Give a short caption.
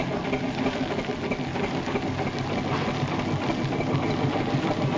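Burrell steam traction engine running slowly under its own power: a steady rhythmic beat of exhaust and motion over a hiss of steam, growing steadily louder as it approaches.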